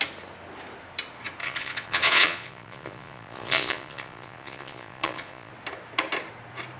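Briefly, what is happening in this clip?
Small metal parts clinking, scraping and clicking as long screws and spacers are handled and pushed through a chrome bracket by hand: irregular light clacks, some sharper than others.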